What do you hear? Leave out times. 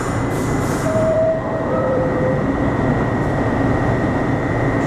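New York City subway train of R62-series cars rumbling into the station and braking to a stop.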